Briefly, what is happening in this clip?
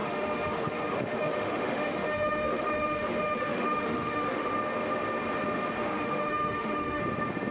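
A departing passenger train passing close by.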